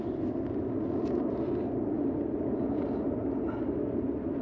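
Log rocket stove burning with a steady rushing sound, with faint light crackles.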